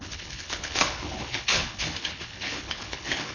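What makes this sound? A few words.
bubble wrap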